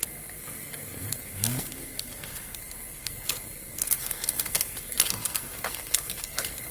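Light crinkling and small clicks of a sterile peel-open packet, paper backed with clear plastic, being handled as a pipette is drawn out of it. The crackles come thicker in the second half.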